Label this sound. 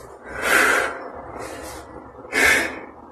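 breathing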